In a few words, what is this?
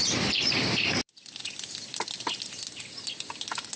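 birds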